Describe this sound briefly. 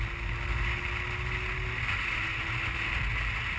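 50cc two-stroke manual-gearbox supermoto accelerating through the gears.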